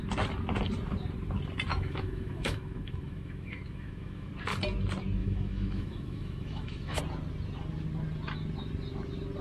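Long-bladed knife chopping through a young green jackfruit on banana leaves: sharp knocks at irregular intervals, the loudest about three, five and seven seconds in, over a steady low rumble.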